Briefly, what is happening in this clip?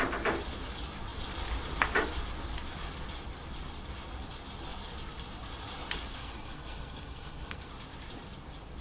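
Rain falling steadily with water dripping and splashing off a roof edge: a constant hiss with scattered sharp drop hits.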